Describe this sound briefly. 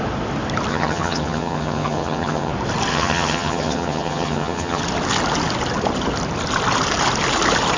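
Pool water sloshing and splashing as a swimmer does breaststroke, the kick and arm pull churning the surface.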